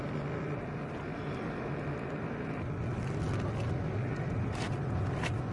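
A steady low engine hum, with a plastic sack and its liner crackling sharply as they are pulled open over the last second or two.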